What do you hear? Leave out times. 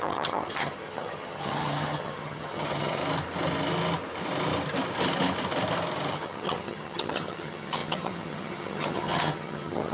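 Industrial single-needle sewing machine stitching jacket panels in bursts.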